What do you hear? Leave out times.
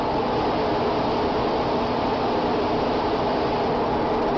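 Paint spraying equipment running without a break: a steady motor drone with a hiss of air, as when spraying a stain.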